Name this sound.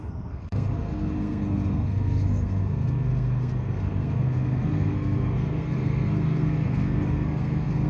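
motor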